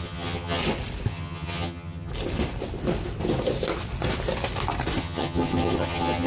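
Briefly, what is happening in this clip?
Alaskan Malamute tearing open a cardboard mail package with his teeth while pinning it with a paw: irregular crinkling, crackling and ripping of cardboard and paper, with a couple of brief pauses.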